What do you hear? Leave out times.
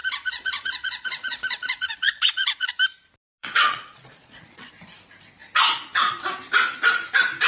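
Tap water running briefly.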